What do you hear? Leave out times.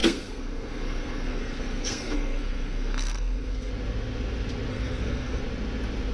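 Iveco Cityclass city bus's Cursor CNG engine heard from the driver's seat.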